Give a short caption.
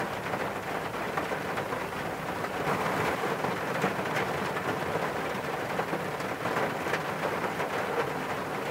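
Rain hitting a car's windscreen, heard from inside the car.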